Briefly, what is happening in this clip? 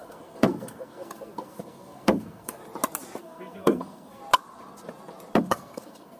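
Pickleball rally: a hard plastic ball popping off paddles in sharp, single hits.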